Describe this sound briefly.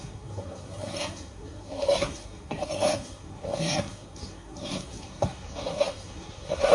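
Steering box end cap being screwed by hand into a Holden HQ manual steering box housing.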